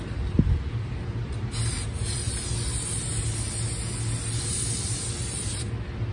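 Aerosol spray-paint can hissing in one continuous spray of about four seconds, with a brief break just after it starts. A short low thump comes about half a second in, before the spraying.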